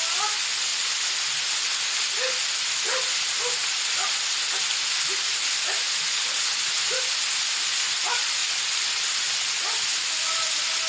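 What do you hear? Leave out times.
Steady rush of a waterfall pouring onto rock.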